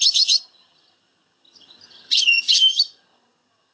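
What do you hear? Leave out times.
A looped bird-like chirp.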